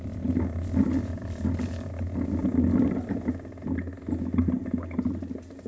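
Steady low rumble with rattles and knocks from a mounted action camera riding fast over a rough, muddy dirt track.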